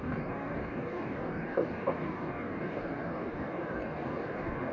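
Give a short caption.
Metro train running through a tunnel, heard from the driver's cab: a steady running noise of wheels on rails.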